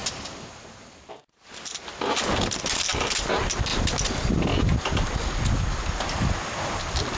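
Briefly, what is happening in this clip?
Wind buffeting the microphone on a yacht under sail in a fresh breeze, in loud, gusty surges with the rush of the sea.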